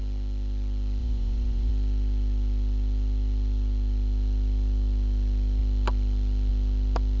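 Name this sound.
mains hum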